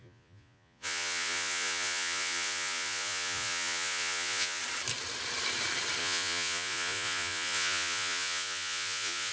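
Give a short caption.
Marbled beef steaks sizzling steadily as they fry in a hot frying pan.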